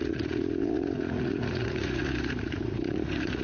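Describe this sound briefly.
Can-Am Maverick X3 Turbo's turbocharged three-cylinder engine working hard in all-wheel drive up a rough trail climb. It revs up and down over and over as the throttle is worked.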